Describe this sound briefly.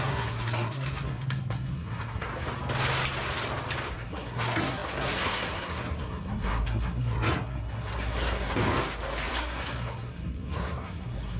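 Split coconut halves cascading off a tipping truck bed onto a slatted drying platform: a continuous clatter of hard shells knocking and sliding, with a few louder knocks. A truck engine runs steadily underneath.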